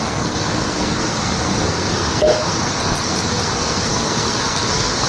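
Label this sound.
outdoor ambience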